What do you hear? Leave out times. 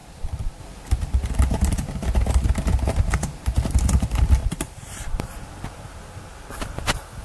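Computer keyboard typing: irregular key clicks.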